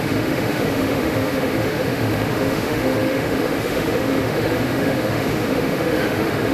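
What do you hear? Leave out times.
A loud, steady mechanical hum with a low drone.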